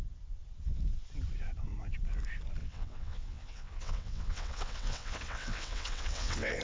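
Wind buffeting the microphone, a loud, uneven low rumble, with scattered short crackles in the middle stretch. A man's voice starts near the end.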